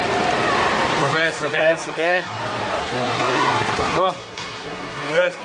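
Indistinct voices echoing in an indoor swimming-pool hall, heard in short snatches over the hall's steady background noise.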